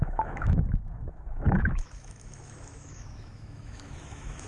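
Muffled underwater sloshing and low thumps of water moving around a submerged camera. About one and a half seconds in, the camera breaks the surface and the sound opens abruptly into a steady hiss of wind and lapping water.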